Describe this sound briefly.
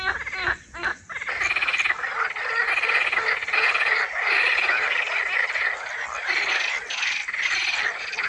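Frogs croaking at a pond's edge: first a quick run of separate calls.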